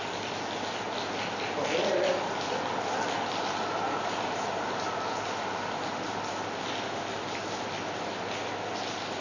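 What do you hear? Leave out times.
Rain falling steadily: an even hiss scattered with small drip ticks.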